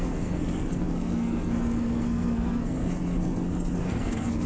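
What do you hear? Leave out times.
Coach engine and road noise heard from inside the moving bus: a steady drone with a low hum whose pitch changes a few times as the engine speed changes.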